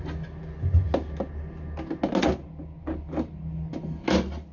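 About seven sharp plastic clicks and clacks at a home breaker panel as the circuit breakers are switched back on to restore mains power and the hinged clear cover is handled. The loudest clack comes near the end.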